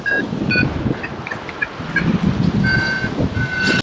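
Paraglider variometer beeping in short tones that shift in pitch, the beeps growing longer toward the end, over wind noise on the microphone. A sharp knock comes about four seconds in.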